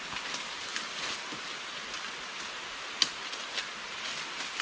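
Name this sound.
footsteps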